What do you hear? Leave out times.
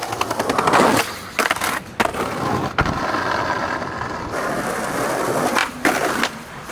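Skateboard wheels rolling on pavement and concrete, broken by sharp clacks of the board popping, landing and striking ledges and banks, several times over.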